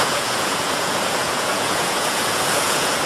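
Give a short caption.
Heavy surf and churning water.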